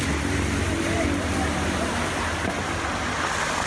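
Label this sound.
ocean waves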